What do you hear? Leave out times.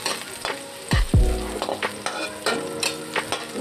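Chopped garlic and onions sizzling in oil in a metal wok, stirred with a metal spatula that scrapes and clicks irregularly against the pan.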